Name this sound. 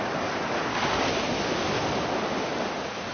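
rushing noise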